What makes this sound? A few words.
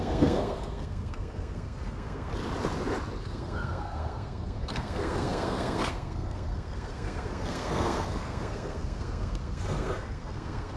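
waves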